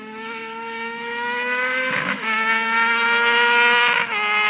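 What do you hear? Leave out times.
Motorcycle engine revving hard around a circuit.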